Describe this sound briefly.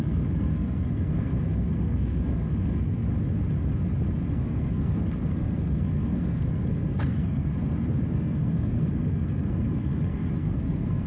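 Airbus A320's twin turbofan engines at takeoff thrust, heard from inside the cabin: loud, steady engine noise with a deep rumble through the takeoff roll and on into the climb after liftoff.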